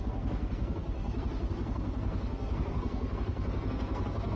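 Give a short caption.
Motorcycle engine running steadily at low revs, its firing pulses even and unbroken.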